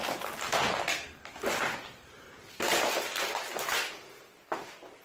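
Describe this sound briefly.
Footsteps crunching over broken plaster, tile and debris on a concrete floor, in an irregular series of scrunching steps with short pauses between them.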